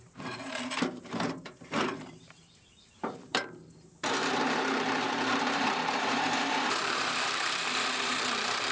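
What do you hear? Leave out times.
Reciprocating saw cutting through a stripped steel mounting bolt on a rotary mower's gearbox.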